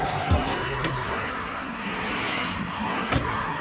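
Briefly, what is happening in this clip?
A car pulling up and stopping at the curb.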